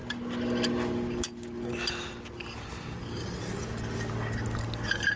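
Metal clicks and clinks of a socket wrench and extension working a stuck spark plug loose in an engine's plug well, with a quick run of clicks near the end. A steady hum runs underneath.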